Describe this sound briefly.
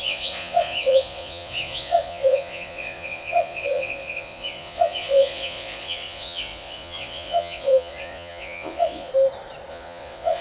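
Birdsong.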